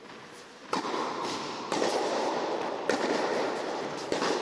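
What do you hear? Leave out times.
Tennis racquet strikes and ball bounces in a rally.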